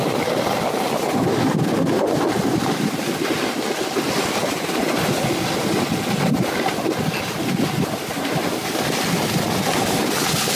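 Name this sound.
wind noise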